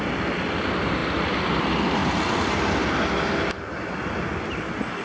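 Steady rushing noise of road traffic, swelling a little and then dropping off abruptly about three and a half seconds in.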